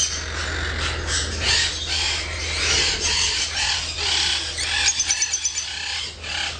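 Caged lovebirds chattering and screeching, many shrill calls overlapping, with a quick run of rapid repeated chirps about five seconds in. A steady low hum runs underneath.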